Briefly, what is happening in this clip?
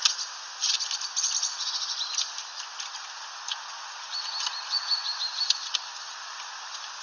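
Rain pattering on the window and feeder.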